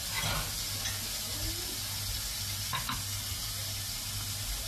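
Food sizzling as it fries in a pan on a gas stove, a steady hiss over a low hum. A few short knocks cut through, the sharpest about half a second in and about three seconds in.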